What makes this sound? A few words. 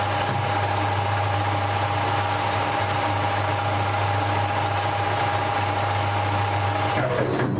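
lathe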